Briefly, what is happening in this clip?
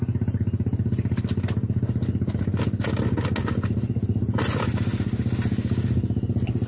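A small engine running steadily with a low, rapid pulsing beat.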